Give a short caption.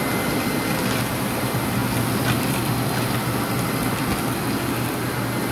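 Record Power CamVac dust extractor running, sucking wood shavings out of a bucket through a hose and a Mullet M5 mini cyclone.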